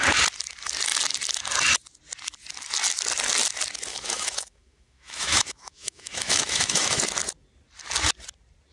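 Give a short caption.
Cellophane candy wrappers crinkling in irregular bursts as packaged marshmallow treats and gummy lollipops are handled and moved, with a few sharp clicks among them.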